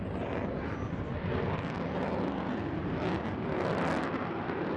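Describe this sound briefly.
F-35A Lightning II's Pratt & Whitney F135 jet engine in afterburner, a loud roar with crackling as the fighter climbs away.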